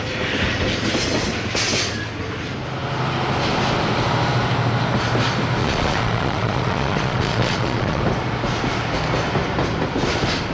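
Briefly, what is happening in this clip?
Long freight train rolling past, its wagon wheels clattering in an irregular clickety-clack over the rail joints.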